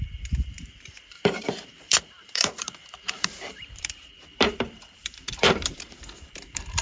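A handful of sharp knocks and clacks of hard objects being handled, with smaller clicks between them and a faint steady high tone behind.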